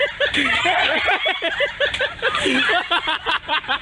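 Onlookers laughing and calling out, with rapid runs of short laughing syllables and a falling shout about two-thirds of the way through.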